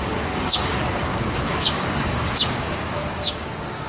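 A bird calling: four short, high, sharp notes, each dropping quickly in pitch, spaced about a second apart.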